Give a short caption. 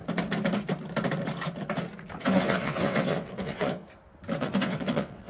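Wheeled magnetic sweeper pushed over gravel.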